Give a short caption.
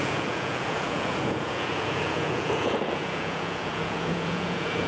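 Steady road traffic noise heard while travelling through a road underpass: a low, even engine hum over road noise, without a break.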